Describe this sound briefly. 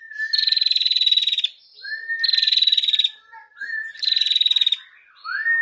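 A female prenjak (prinia) calling over and over in its rapid rattling 'ngetir' trill.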